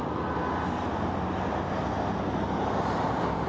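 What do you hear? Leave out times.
Steady road traffic at a city intersection: cars passing, with continuous engine and tyre noise.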